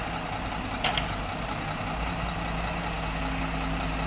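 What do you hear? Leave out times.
Diesel engine of a Doosan DX140W wheeled excavator running steadily.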